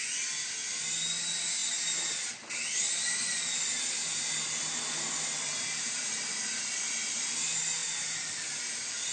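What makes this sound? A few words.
RC helicopter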